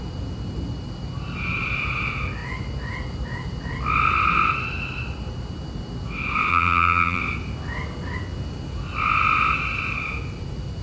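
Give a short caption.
Frogs calling at night.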